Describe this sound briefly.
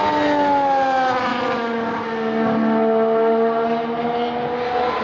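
2019 Formula 1 car's 1.6-litre turbo-hybrid V6 engine at race speed.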